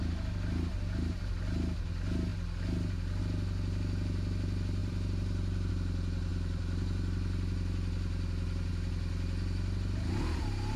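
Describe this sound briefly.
BMW GS motorcycle's boxer-twin engine starting and settling into a steady idle of about 1,400 rpm.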